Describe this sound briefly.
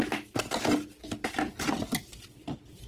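Unboxing noises: cardboard box flaps and packaging being opened and handled, with irregular rustling, crinkling and tearing and a few louder handling knocks.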